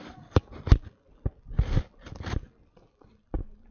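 Irregular knocks and bumps, about six of them, with short bursts of rustling and breathy noise, close to the microphone.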